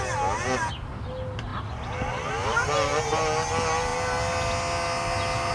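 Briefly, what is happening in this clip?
Navac NEF6LM battery-powered flaring tool's electric motor running a flare cycle on 3/8-inch copper tube, a whine whose pitch wavers and bends.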